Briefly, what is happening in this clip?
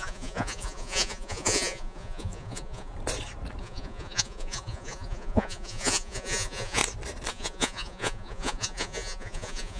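Close-miked eating: biting and chewing fatty braised pork with a crisp crumb coating, many sharp crackling crunches throughout.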